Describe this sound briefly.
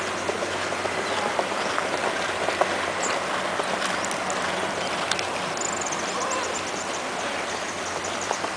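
Horses cantering on a soft sand arena: faint, irregular hoofbeats under a steady hiss of outdoor noise.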